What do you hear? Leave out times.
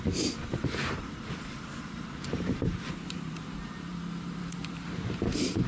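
Boots trudging through deep, fresh snow: uneven crunching steps with rustling.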